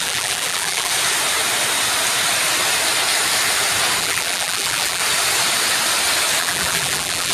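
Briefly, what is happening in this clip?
Heavy rain pouring down onto tiled paving and a brick wall, with roof runoff falling in a stream and splashing onto the ground, as one steady hiss.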